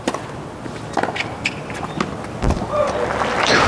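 A tennis ball being bounced on a hard court: a handful of sharp separate knocks, the loudest about a second in, one with a low thump about two and a half seconds in.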